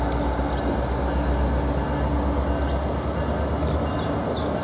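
NJ Transit multilevel push-pull train pulling out with its diesel-powered locomotive: a steady low engine rumble and wheel noise that fade about three and a half seconds in as the train moves away.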